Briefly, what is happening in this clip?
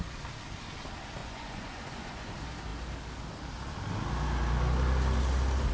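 A motor vehicle passes close by on a wet street.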